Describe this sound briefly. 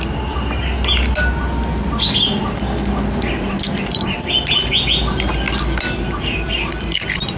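Eggs cracked one after another into a cut-glass bowl: repeated sharp taps and clinks of shell against glass. Birds chirp in the background.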